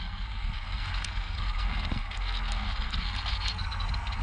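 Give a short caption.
Wind buffeting a camera microphone on a moving vehicle, over a steady rush of tyre and road noise at speed, with a high squeal that comes and goes.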